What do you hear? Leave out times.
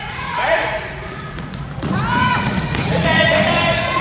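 Voices shouting and calling in a large, echoing gym, with a basketball bouncing on the hardwood court.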